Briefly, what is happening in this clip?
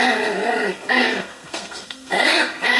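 A Coton de Tulear puppy vocalizing at the pen wall, about four drawn-out calls that rise and fall in pitch, the first the longest: the calls of a puppy wanting out of its playpen.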